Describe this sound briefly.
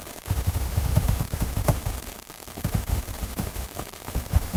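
Computer keyboard being typed on, picked up by a desk microphone: irregular key clicks over low thuds and rumble, in spurts with short pauses.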